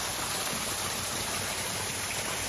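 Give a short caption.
Scott Falls, a small waterfall, spilling off a rock ledge and splashing into a shallow pool: a steady patter of falling water.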